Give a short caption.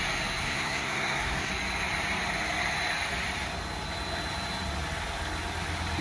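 Overhead-arm stone polishing machine running, its spinning pad grinding wet along the top edge of a Takine granite coping slab: a steady grinding hiss with a thin high whine.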